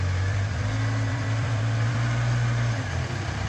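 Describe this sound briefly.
Backhoe loader's diesel engine running.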